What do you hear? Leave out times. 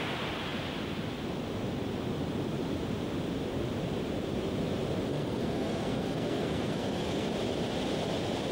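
Heavy storm surf breaking in a continuous deep rush of white water.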